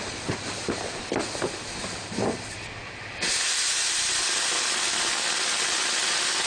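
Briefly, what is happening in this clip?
Small homemade black-powder rocket motor firing on a static thrust test. A few scattered crackles come first.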